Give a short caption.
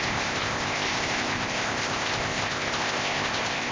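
Small hailstones falling and striking the ground in a dense, steady patter.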